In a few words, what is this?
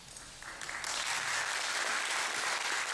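audience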